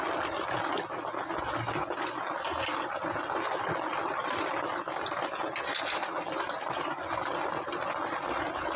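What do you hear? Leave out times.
Hands washing fish roe in water in an aluminium bowl.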